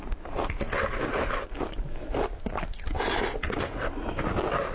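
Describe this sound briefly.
Matcha-dusted crushed ice being bitten and chewed close to the microphone: a dense, irregular run of sharp crunches and crackles.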